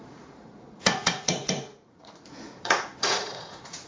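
A small metal spoon clinking and scraping against a small glass jar as bronze colourant powder is spooned out. The clinks come in two quick runs, about half a second in and again around two and a half seconds in.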